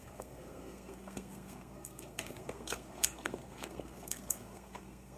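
A person chewing food close to the microphone, with scattered small eating clicks in the middle stretch, over a low steady hum.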